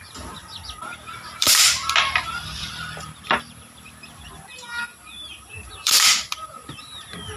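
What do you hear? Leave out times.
Homemade alcohol-fuelled PVC toy gun firing 8mm steel balls.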